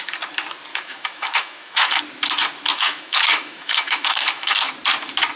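Small camera ball head being screwed by hand onto its threaded mount: a run of light, irregular clicks and scrapes, a few a second.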